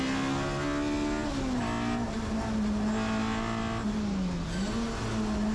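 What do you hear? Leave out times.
Opel Kadett C GT/E hillclimb race car's engine at high revs under hard acceleration, heard from inside the stripped cabin. The note climbs steadily and dips briefly and recovers several times through gear changes and corners.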